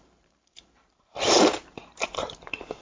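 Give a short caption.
Close-miked eating of braised chicken heads: wet chewing, sucking meat off the bones and crunching small bones, in clusters of sharp clicks with short pauses between mouthfuls.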